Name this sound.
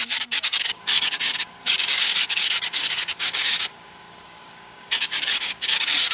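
spray gun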